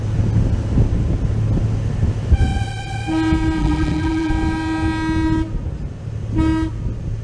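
Sri Lanka Railways Class W3 diesel locomotive's horn sounding a long two-tone blast, the higher note first and the lower note joining a second later. A short blast follows near the end, over the steady hum of the running locomotive.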